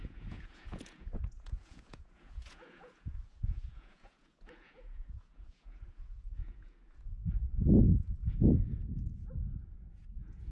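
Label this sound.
microphone buffeting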